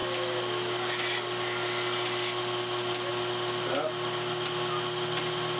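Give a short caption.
Bucket milking machine running on a cow: the vacuum pump gives a steady motor hum with a few held tones while the teat cups are fitted and draw milk.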